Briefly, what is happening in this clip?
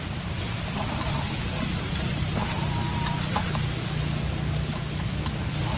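Outdoor ambience.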